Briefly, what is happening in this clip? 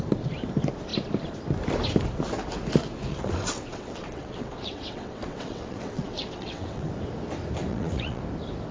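Footsteps knocking on wooden boards, irregular and uneven.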